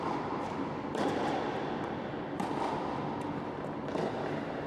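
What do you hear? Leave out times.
Tennis ball struck with racquets during a rally on an indoor court.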